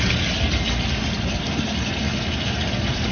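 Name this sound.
water tap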